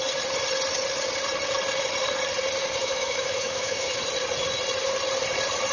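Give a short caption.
Horizontal band sawmill cutting through a large log, running evenly with a steady drone under a high hiss.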